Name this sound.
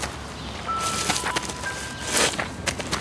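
footsteps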